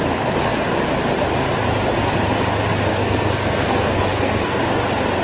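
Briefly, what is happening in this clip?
Shallow rocky river running steadily over stones, an even, unbroken water noise.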